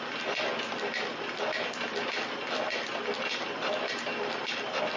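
Rhodes metal shaper cutting across the gland-nut boss of a cast steam chest, its ram stroking back and forth. A sharp clack comes with each stroke, about one and a half a second, over a steady machine rattle.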